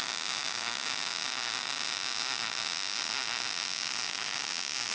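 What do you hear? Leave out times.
MIG (wire-feed) welding arc running one continuous bead on steel tubing.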